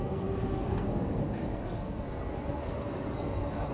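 Steady, loud rumble and hum of a subway train standing at the platform with its doors open, with passengers' voices in the background.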